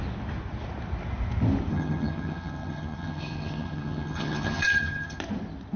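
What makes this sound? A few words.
baseball bat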